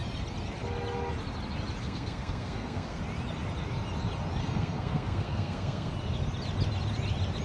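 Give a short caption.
Road traffic and a car engine humming, with the calls of a large flock of birds overhead heard as many short, high chirps throughout.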